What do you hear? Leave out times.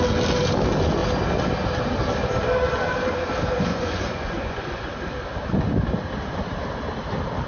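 A Tatra T3 tram passing close by on street track.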